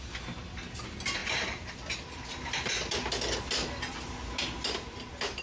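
Buffet-room clatter: dishes, glasses and cutlery clinking in a run of sharp, separate clinks, most of them in the second half, over a steady low hum of the room.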